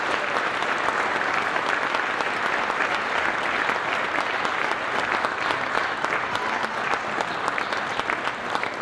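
Audience applauding, a dense, steady clapping that fills the hall.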